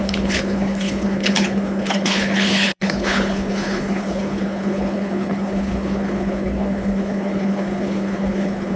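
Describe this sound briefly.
Paper wrapper rustling as it is pulled off a drinking straw, and small clicks as the straw is pushed through a plastic cup lid, over a steady low hum.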